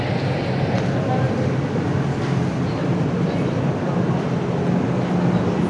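Indoor market hall ambience: a steady murmur of background voices over a constant low hum.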